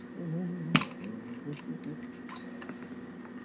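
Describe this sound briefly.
Metal hand tools and a .410 shotshell hull clinking and knocking as the hull is resized by hand.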